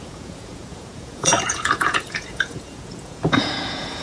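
Watercolor brush rinsed in a glass water jar: a quick cluster of clinks and splashes about one and a half seconds in, then a single clink against glass or ceramic that rings briefly near the end.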